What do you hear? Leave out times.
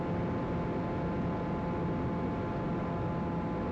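Electric motor and propeller of a 1 m FPV flying wing, heard from the camera on board in flight: a steady, loud drone over heavy rushing wind.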